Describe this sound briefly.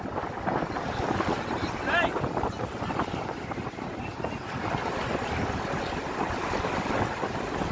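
Steady low rumbling noise of a vehicle running, with wind buffeting the microphone.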